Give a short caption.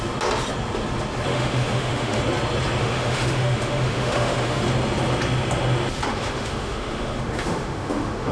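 Kitchen clatter of dishes and metal utensils: scattered clinks and knocks.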